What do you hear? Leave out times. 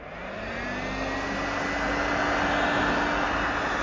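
Electric heat gun running, shrinking heat-shrink tubing over soldered wire joints.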